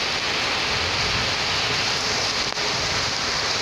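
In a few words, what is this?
rain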